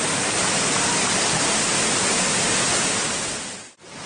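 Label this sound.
river rapids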